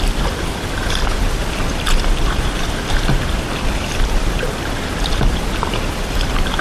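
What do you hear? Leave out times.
Kayak paddle dipping into calm water.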